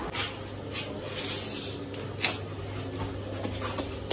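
Soft rustling and rubbing handling noise with a few light clicks, over a low steady hum.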